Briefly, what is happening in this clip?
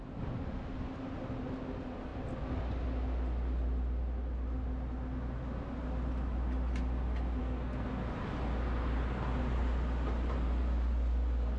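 Road traffic on a city street: vehicles running and passing close by.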